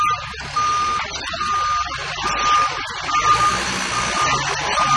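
Forklift's warning beeper sounding an even series of about seven beeps, each about half a second long and a little under a second apart. The machine's motor hums underneath, a little louder in the second half.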